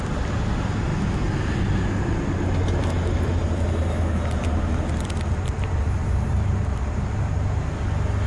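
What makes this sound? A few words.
traffic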